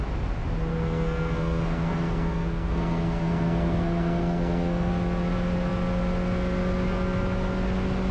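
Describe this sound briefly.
Spec Miata race car's four-cylinder engine heard from inside the cockpit, pulling hard under throttle.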